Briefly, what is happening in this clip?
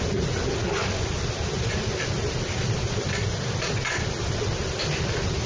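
A few separate light metallic clicks and taps from handling a stepper motor against its mounting plate and turning its bolts with an Allen key.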